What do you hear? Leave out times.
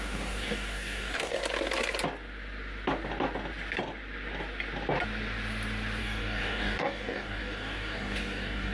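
Food-preparation sounds.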